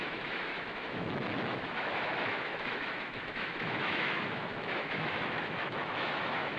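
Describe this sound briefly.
A continuous din of battle sound.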